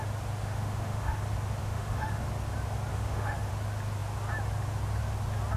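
Geese honking, a string of short scattered calls, over a steady low drone of a light aircraft's piston engine idling.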